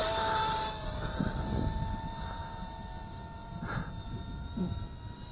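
Eachine Racer 180 tilt-rotor drone's brushless motors whining in flight, the pitch dipping slightly at first and then holding steady while the sound gradually fades.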